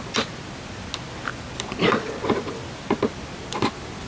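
One sharp plastic click about a third of a second in, then several faint clicks and light handling noises as gloved hands press and move the plastic LCD display frame of a Fluke multimeter.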